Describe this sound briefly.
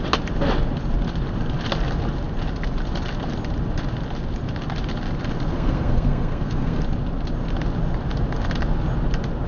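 Tornado-storm wind buffeting a parked car, heard from inside through the dash cam, with rain and debris pelting the body and glass in a constant patter of sharp hits.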